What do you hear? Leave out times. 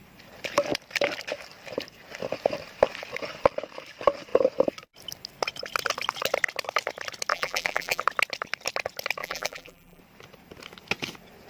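Plastic spoon stirring and tossing a runny chili-and-tomato dressing in a mortar.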